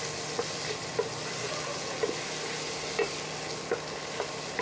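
Chopped onions, green chillies, garlic and ginger sizzling in butter in a stainless steel pan while being sautéed soft, with a wooden spatula stirring and knocking against the pan about once a second.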